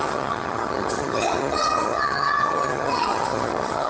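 Boys shouting and calling out to one another during a youth football match, several voices overlapping, with a louder high shout about two seconds in.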